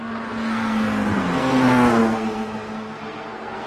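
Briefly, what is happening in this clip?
Cars driving past at speed one after another: three pass-bys.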